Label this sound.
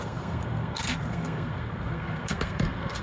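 train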